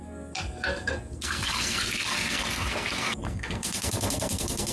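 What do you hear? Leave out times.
Rice being washed by hand in a rice-cooker inner pot under a running kitchen tap: water running and sloshing.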